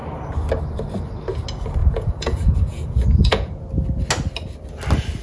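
Irregular light clicks and taps of hand tools and metal parts being worked during a fuel bowl installation, over a low rumble of handling.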